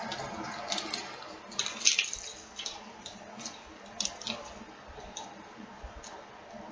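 Small, scattered clicks and rustles of a thin rose-gold-tone costume necklace chain with charms being handled and untangled on its card, with a louder rustle about two seconds in.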